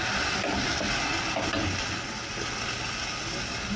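Chopped onion sizzling in hot oil in a pan, stirred with a wooden spatula that makes a few light scrapes and taps. The sizzle eases off slightly as the onion settles into the oil.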